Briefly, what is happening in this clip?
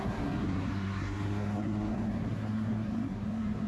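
A heavy flatbed crane truck driving past on a gravel road, its diesel engine running steadily under a wide rush of road noise.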